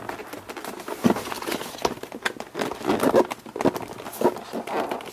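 Cardboard retail box being worked open by hand: irregular knocks, scrapes and rustles as the end flap and pull tab are pried and tugged.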